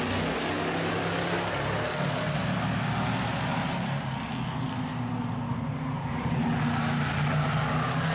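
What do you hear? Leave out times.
A pack of stock pickup trucks racing around an oval track. Their engines run loud and continuous, the revs rising and falling as the trucks pass and go through the turns.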